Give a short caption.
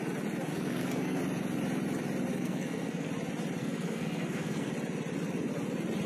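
A small motorcycle engine running steadily, with a fast even pulse.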